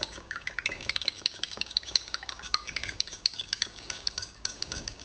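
Metal spoon beating raw eggs in a bowl: a rapid, irregular clatter of the spoon striking the bowl, stopping near the end.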